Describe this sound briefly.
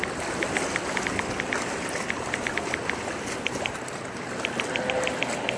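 Floodwater sloshing and splashing as people wade through it waist-deep, with wind buffeting the microphone.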